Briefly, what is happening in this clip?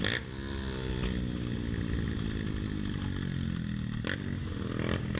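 Motorcycle engine running as the bike is ridden through traffic, revving up and easing off.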